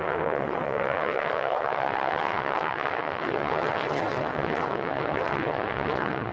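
Loud jet noise from a Saab JAS 39 Gripen's single Volvo RM12 turbofan during a display pass, steady with a crackling edge.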